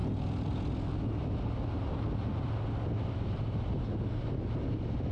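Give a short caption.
Harley-Davidson Road King's V-twin engine running under way on the road: a steady low rumble.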